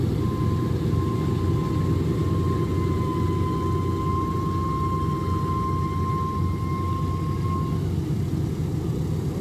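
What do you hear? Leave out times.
Boeing B-17 bomber's four Wright R-1820 Cyclone radial engines running at taxi power, a loud steady low drone. A thin high whine comes and goes over it several times.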